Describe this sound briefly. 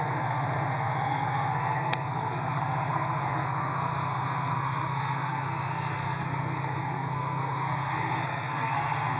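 A heavy engine running steadily with a low drone, over an even rushing noise.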